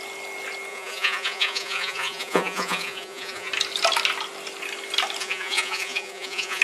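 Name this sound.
liquid dripping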